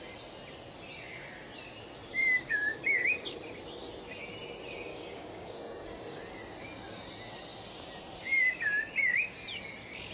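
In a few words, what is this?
bird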